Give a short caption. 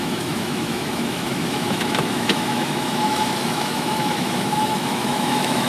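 Steady outdoor background hiss of traffic on wet roads, slowly growing louder.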